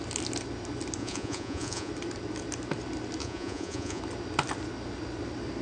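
Plastic wrap crinkling, with small clicks and taps from a shrink-wrapped stack of clear hard-plastic Ultra PRO One Touch magnetic card holders being handled. A sharper click comes about four seconds in.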